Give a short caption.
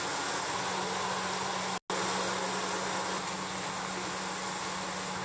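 Bak kut teh pork broth boiling hard in a pot on the stove: a loud, steady rushing with a low, even hum.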